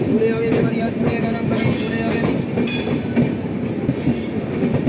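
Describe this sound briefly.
Two passenger trains running side by side, heard from an open window of one of them: a continuous rail rumble with the clickety-clack of wheels over rail joints as the Shatabdi Express coaches pass close alongside.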